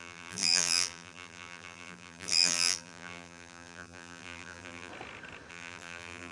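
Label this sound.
servo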